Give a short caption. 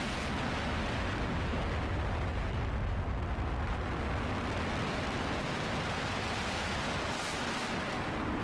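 Saab JAS-39C Gripen fighter's single Volvo RM12 turbofan, loud continuous jet noise as the jet manoeuvres overhead.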